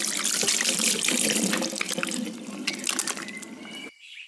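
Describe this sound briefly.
Water running from a chrome washbasin tap and splashing over hands being washed in the sink.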